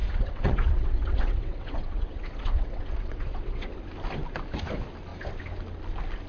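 Wind rumbling on the microphone over a boat on choppy water, with small waves lapping and slapping irregularly against the hull.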